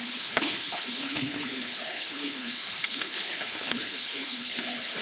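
Steady hiss of a pot boiling on the stove, with a few light knife clicks on a plastic cutting board as raw chicken thighs are cut, twice close together about three seconds in.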